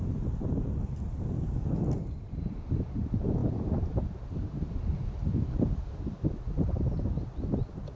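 Wind buffeting the microphone of a body-worn action camera: a loud, uneven low rumble in gusts, easing off near the end.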